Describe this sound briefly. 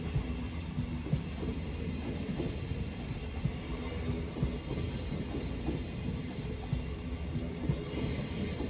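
Thameslink Class 700 electric multiple unit pulling out along the platform.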